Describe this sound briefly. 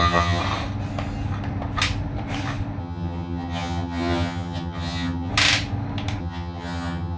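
Huina 1550 remote-control excavator's small electric motors whirring steadily as its boom, arm and bucket move, with scrapes and clicks from the bucket working in sand and gravel. A few sharper knocks stand out.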